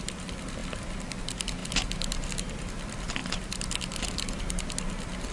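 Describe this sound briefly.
Short runs of quick, sharp clicks over a steady low rumble, picked up right at a cat's face.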